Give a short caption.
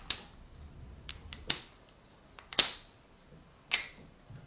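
Tegu magnetic hardwood blocks clicking together as they are snapped into place: sharp, separate clicks at irregular intervals.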